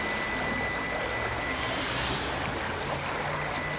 Lindenpl., Bad Berka, Deutschland - River through the city in Spring
A binaural recording.
Headphones recommended for best listening experience.
Anthropophonic phenomena can be observed layered within the space as the river keeps flowing. A few bird life can also be monitored.
Recording technology: Soundman OKM, Zoom F4.
Thüringen, Deutschland